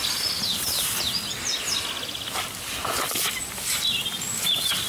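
Small songbirds chirping and singing, with quick rising and falling notes. A brief rustling, scuffing noise about three seconds in is the loudest sound.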